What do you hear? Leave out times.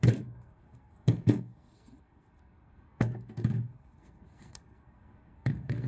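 Metal hand tools (pliers, screwdrivers and wrenches) being pulled out of a fabric tool bag and set down on a table: irregular clinks and knocks.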